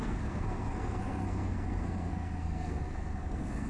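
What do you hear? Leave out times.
Aprilia Tuareg 660's parallel-twin engine running under way, with a steady rush of wind.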